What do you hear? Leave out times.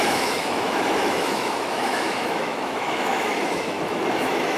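Electric trains passing close by: a Hamburg S-Bahn electric multiple unit runs past.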